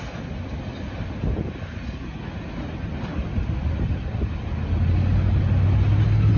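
Low rumble of a departing doublestack intermodal train's cars on the rails, fading into the distance. From about four and a half seconds in, a steady low hum grows louder to the end.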